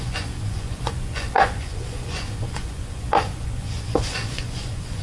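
Three short, faint taps as pom-pom player markers are set down on a volleyball coaching board, over quiet room tone; the first tap is the loudest.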